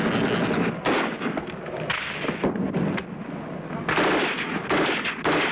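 Gunfire: a series of loud shots and short bursts, about seven in all, starting about half a second in.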